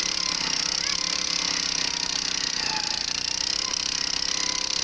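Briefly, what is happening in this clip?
Gas-powered earth auger's small engine running steadily under load as the auger bores into soil, an even, unbroken drone.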